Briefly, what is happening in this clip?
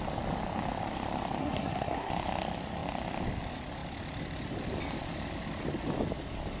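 Piston propeller engines of light aircraft running, with a Cessna 337 Skymaster taxiing.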